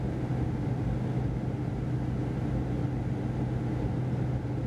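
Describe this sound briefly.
Mercedes-Benz O-500RSD coach's diesel engine running steadily under way, a constant low hum mixed with tyre and road noise, heard from inside the upper-deck cabin of the double-decker.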